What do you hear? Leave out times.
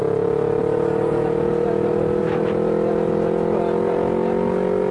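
Yamaha R25 250 cc parallel-twin engine in an old Yamaha Vixion, heard from the rider's seat, pulling steadily in one gear with its pitch rising slowly throughout.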